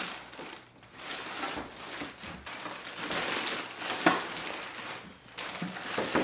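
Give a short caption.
Thin clear plastic packaging bag crinkling and rustling as it is pulled off and pushed down around a printer, in long stretches of crackle with a couple of short pauses.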